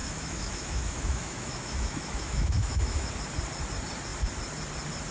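Insects in the forest shrilling in a steady high-pitched chorus. A pulsing call repeating about five times a second joins it from about halfway. A brief low rumble comes about two and a half seconds in.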